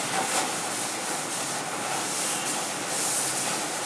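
Board duster rubbing across a chalkboard, a few wiping strokes over a steady background hiss.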